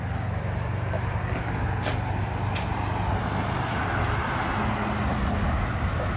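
Road traffic going by: a steady low engine rumble with tyre noise that swells about four seconds in as a vehicle passes.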